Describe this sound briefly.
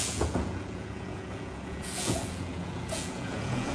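Mack garbage truck's diesel engine running.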